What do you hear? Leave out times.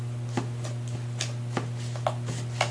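Hands kneading a large mass of slime in a stainless steel bowl: scattered small squelches and clicks at an uneven pace.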